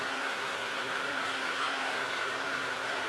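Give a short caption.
A radio-controlled model airplane's motor and propeller running steadily, heard from on board, with a whine over wind rush.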